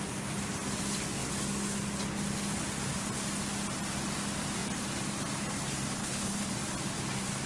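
Truck-mounted leaf vacuum running steadily: rushing air at the hose nozzle as it sucks up curbside leaves, over a steady engine hum.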